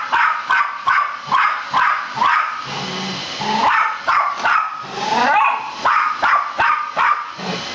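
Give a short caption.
Miniature pinscher growling low at a robot vacuum, with a couple of sharp barks.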